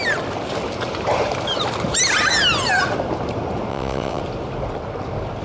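Dolphins whistling underwater: a burst of several overlapping whistles sweeping up and down about two seconds in, with a few short chirps and clicks, over a steady underwater wash.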